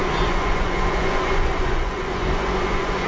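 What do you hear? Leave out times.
Bobcat T770 compact track loader's diesel engine idling steadily.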